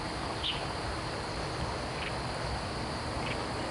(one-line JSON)
{"title": "Shuishang Ln., Puli Township, Nantou County - Beside streams", "date": "2015-09-03 06:26:00", "description": "Beside streams, Insect sounds, Birds singing, Chicken sounds\nZoom H2n MS+XY", "latitude": "23.94", "longitude": "120.92", "altitude": "474", "timezone": "Asia/Taipei"}